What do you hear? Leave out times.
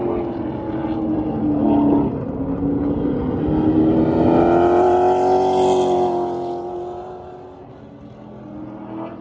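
Outlaw late model race cars' V8 engines passing repeatedly on a paved oval, each pass swelling and fading, with the engine note rising and falling as the drivers lift and get back on the throttle.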